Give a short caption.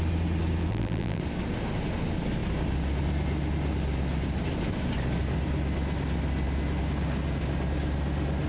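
GM 5.3-litre Vortec V8 with Cherry Bomb dual exhaust, heard from inside the cabin of the rear-engined Beetle while driving.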